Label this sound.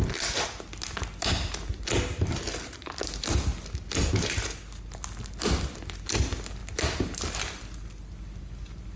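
slime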